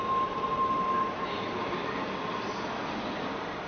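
MBTA Red Line subway train running along a station platform: steady wheel and car noise, with a high, steady squeal that fades out a little over a second in.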